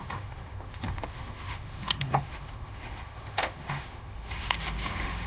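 Scattered clicks, knocks and rustles of hands handling hoses and wiring inside a car's footwell, over a low rumble that becomes steadier and a little louder about four seconds in.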